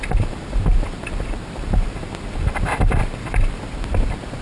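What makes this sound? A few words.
footsteps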